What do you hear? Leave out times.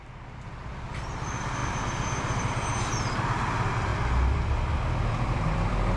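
Scania L94UB bus running, heard from inside the cabin.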